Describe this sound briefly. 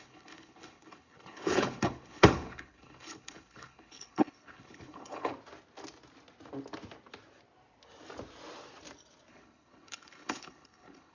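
Cardboard box being handled and opened.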